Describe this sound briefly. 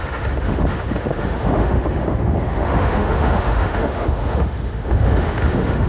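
Wind noise on the microphone and skis hissing and scraping over packed snow during a downhill run, a steady rushing sound throughout.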